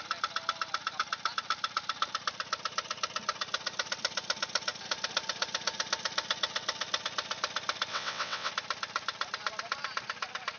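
Yanmar TF65 6.5 hp horizontal single-cylinder diesel engine running steadily with a rapid, even knock, belt-driving an Ebara 3-inch water pump.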